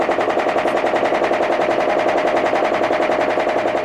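Boat engine running steadily, a rapid even putter of about a dozen beats a second with a steady hum over it.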